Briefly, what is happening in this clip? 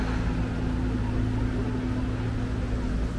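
Steady low hum of an idling engine over the general noise of a city street.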